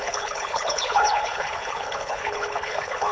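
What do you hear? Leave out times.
A steady trickle of running water, like a small stream.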